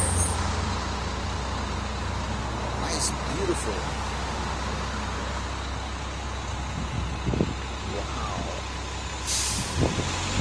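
Articulated city bus pulling away from a stop, its engine humming low and strong at first and then fading into steady street traffic noise, with a brief hiss about nine seconds in.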